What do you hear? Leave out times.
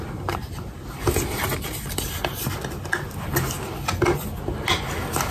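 Light rubbing and scraping with small clicks as hands work a rubber diaphragm onto a Honda Deauville NT650V carburettor piston, a thin card tucking the diaphragm's lip into its groove.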